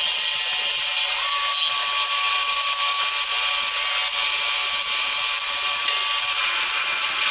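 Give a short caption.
Metal lathe turning aluminum bar stock with the cutting tool taking a cut.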